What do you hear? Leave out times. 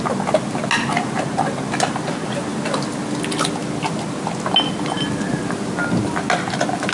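A chocolate Labrador eating from a ceramic bowl: scattered small clicks and clinks of mouth and tongue against the bowl, with three louder clinks.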